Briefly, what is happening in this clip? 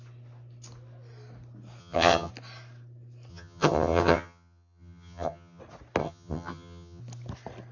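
A phone being picked up and handled.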